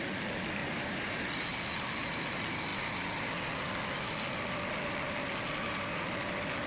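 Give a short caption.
Compact loader tractor's engine running steadily under the driver's seat as the tractor is driven across the field.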